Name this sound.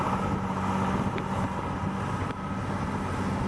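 truck engine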